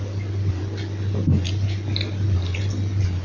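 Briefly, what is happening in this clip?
Close-up eating sounds: chewing and biting on hand-eaten rice and a fried pakoda, with short sharp clicks and crunches scattered throughout.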